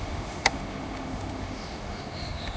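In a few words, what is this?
outdoor ambience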